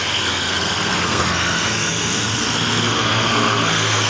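Road traffic passing close by: several motor scooters going past, their small engines and tyre noise blending into a steady rush.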